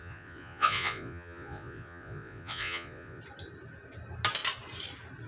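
Four light metallic clinks and taps a second or two apart from a small steel bowl and a non-stick kadhai as mustard oil is poured into the pan.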